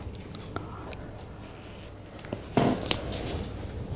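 Sheets of paper being handled and rustled, with a few small clicks and one short, louder rustle just under three seconds in.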